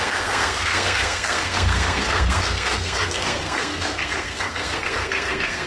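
Audience applauding, thinning out toward the end, with a few dull low thumps.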